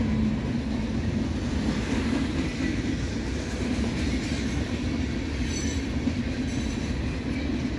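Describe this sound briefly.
Norfolk Southern freight train rolling past close by: a steady, loud rumble of freight cars' wheels on the rails.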